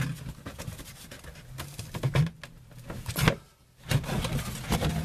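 A hand rubbing and knocking on a particle-board bench top, with several sharp knocks, the loudest about three and a half seconds in.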